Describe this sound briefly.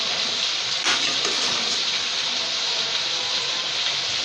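Metal ladle stirring broth in a pot, clinking against the pot a few times.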